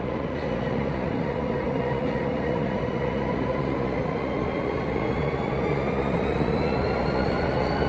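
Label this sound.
diesel locomotive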